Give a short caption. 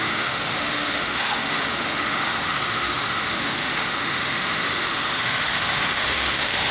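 Satoh Beaver S370 compact tractor's engine running while plowing snow.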